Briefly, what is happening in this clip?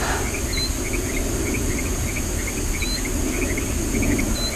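Night insects calling.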